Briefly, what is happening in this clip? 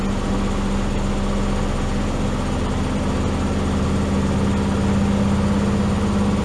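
Miele Supertronic W5000 front-loading washing machine spinning.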